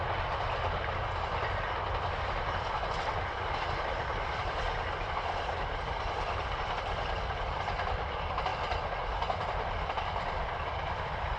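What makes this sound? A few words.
freight train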